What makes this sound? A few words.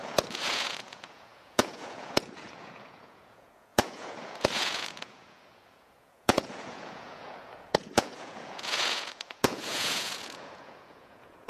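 firework cake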